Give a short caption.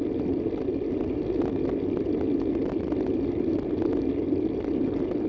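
Steady road vehicle driving noise, an even engine and road rumble with no change in speed.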